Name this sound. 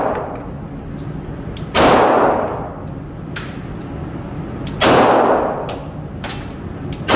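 pistol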